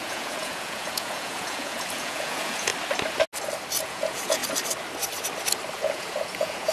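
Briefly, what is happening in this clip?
River water trickling and flowing.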